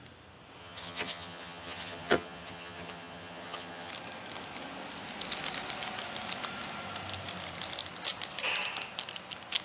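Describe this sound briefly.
Clear plastic bag crinkling and crackling as a Canon LP-E17 camera battery is unwrapped by hand.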